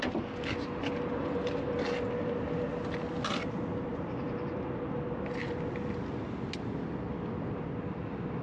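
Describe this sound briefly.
Scattered light clicks and knocks from handling the Kia EV6's open rear door and cabin.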